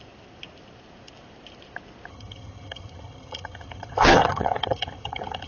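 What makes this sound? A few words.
speargun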